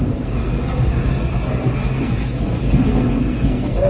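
Matheran toy train running on its narrow-gauge track: a steady low running rumble.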